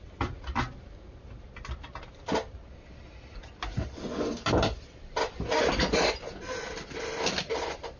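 Circuit board and metal chassis of a Sony SL-HF100 Betamax VCR being handled during reassembly. First a few light clicks, then a busier stretch of knocking and rubbing, with the loudest knock about four and a half seconds in.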